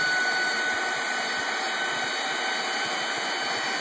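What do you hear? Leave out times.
Airbus A300's wing-mounted turbofan engine running on the ground, heard close to the intake: a steady rush of air with a whine whose pitch climbs slowly.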